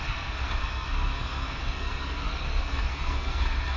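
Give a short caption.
An engine idling steadily: a low, even drone.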